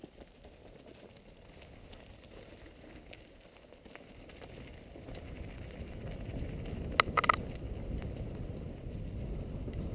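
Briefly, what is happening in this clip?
Mountain bike riding down a dirt forest trail, heard from a helmet-mounted camera.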